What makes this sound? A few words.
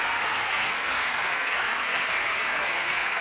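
applause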